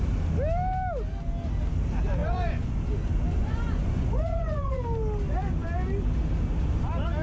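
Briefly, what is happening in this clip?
Steady drone of a jump plane's engine and propeller heard inside the cabin in flight.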